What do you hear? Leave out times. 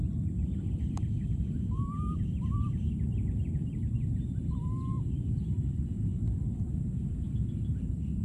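A baby macaque giving short rising coo calls in small groups of one to five, over a steady low rumble.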